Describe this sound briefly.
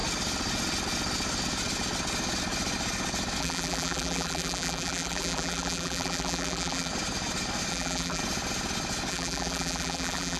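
Small engine on the boat running steadily at close range, with a fast, even beat.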